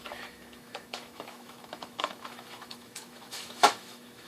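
Fingers tapping on and handling plastic product packaging: irregular light taps and crinkles, with one loud sharp knock just before four seconds in.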